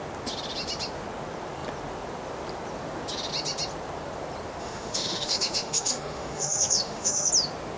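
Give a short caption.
A small songbird calling from nearby foliage: about a dozen short, high, fast runs of falling notes, some coming in quick succession of two or three.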